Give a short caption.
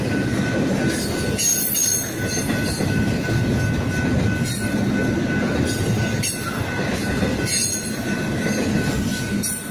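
Freight cars of a double-stack intermodal train rolling past close by: a steady heavy rumble of steel wheels on rail, with a thin steady wheel squeal and a few sharp clanks at intervals.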